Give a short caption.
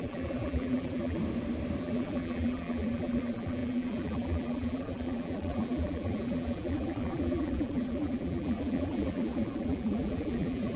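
MTR mid-life refurbished (MLR) electric multiple unit rolling slowly past on the rails.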